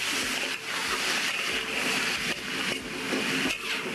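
Diced sweet potato sizzling as it fries in oil in an aluminium wok, a steady hiss that dips briefly about once a second as it is stirred.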